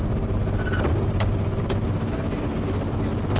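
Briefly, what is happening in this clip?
Down-sorting machine's ventilation blower running with a steady low hum and a rush of air, as the down is blown and stirred through a wooden sorting chamber.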